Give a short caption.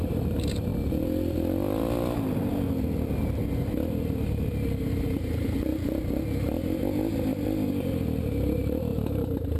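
A 2003 Yamaha TT-R125LE dirt bike's single-cylinder four-stroke engine running under constantly varying throttle on a rough trail, its pitch rising and falling as the rider rolls on and off.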